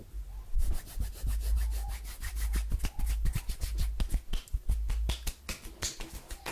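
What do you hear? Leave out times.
Hands making close-miked ASMR sounds: first muffled handling thumps as fingers press the microphone capsules.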